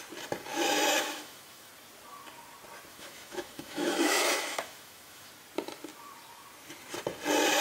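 Silk embroidery thread pulled through 11-count cross-stitch fabric: three rasping swishes about three seconds apart, each under a second, with small ticks of the needle between them.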